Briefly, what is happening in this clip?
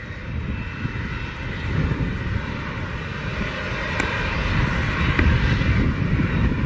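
Twin-engine business jet taxiing, its rear-mounted turbofan engines running at low taxi power with a steady whine over a low rumble.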